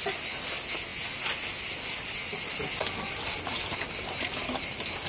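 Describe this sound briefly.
Crickets chirring in a dense, steady chorus, with a few scattered sharp clicks.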